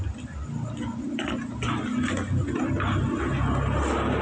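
Scattered faint clicks and taps over a low rumble, then a motor vehicle approaching, getting steadily louder toward the end.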